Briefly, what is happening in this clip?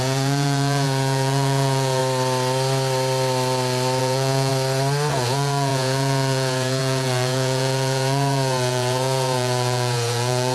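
Chainsaw cutting into a coconut palm trunk.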